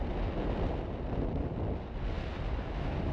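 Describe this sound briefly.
Paragliding in flight: air rushes loudly and steadily over the microphone.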